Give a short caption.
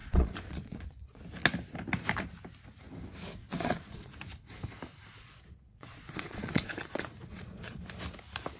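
Paper and cardboard rustling and scraping as a paper-wrapped box is handled and lifted out of a cardboard shipping box, with irregular crinkles and light knocks, and two short pauses.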